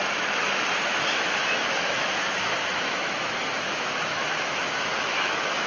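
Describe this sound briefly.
Steady rushing outdoor noise, like wind and surf, at an even level throughout, with a faint low hum beneath it.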